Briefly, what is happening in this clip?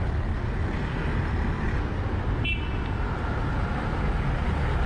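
Street traffic noise, with cars passing on the road and a steady low rumble of wind on the microphone.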